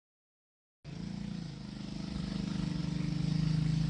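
An engine running steadily with a low hum, starting suddenly about a second in and growing slightly louder.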